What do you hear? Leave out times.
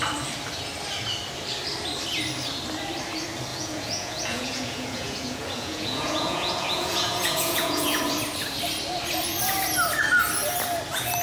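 Forest birds chirping, many short high calls overlapping in a busy chorus.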